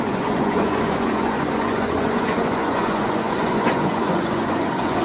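The 1991 BMY M925A2 military 6x6 truck's Cummins six-cylinder turbodiesel runs steadily as the truck crawls through shallow water over rocks. A faint high whine rises slowly in pitch.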